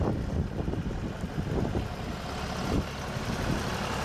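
A John Deere 5410 tractor's 4.5-litre four-cylinder diesel engine running as the tractor drives slowly over a dirt yard. It gets a little louder toward the end, and there is a single thump about three seconds in.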